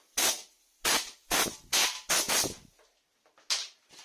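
Compressed air fired in about seven short, loud blasts, most in quick succession and one more a second later, blowing sanding dust off a freshly sanded wooden bowl.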